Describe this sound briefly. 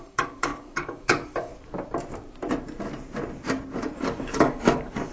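A hand screwdriver backs screws out of the sheet-metal combustion chamber cover of a wall-hung gas boiler, making scratchy grinding with many small ticks, while the cover is handled.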